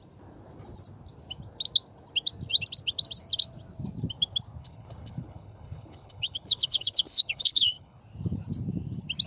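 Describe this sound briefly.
European goldfinches calling.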